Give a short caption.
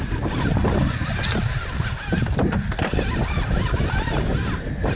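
Wind buffeting the microphone on an open boat, a steady low rumble, with irregular higher-pitched sounds over it.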